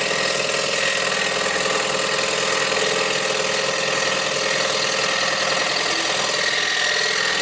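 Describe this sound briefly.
Scroll saw running steadily as its blade cuts through a hard maple spoon blank.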